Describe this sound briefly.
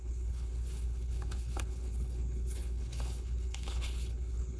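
Small plastic Lego pieces clicking and clinking as they are handled and pressed together, a few sharp clicks among softer rustling, over a steady low hum.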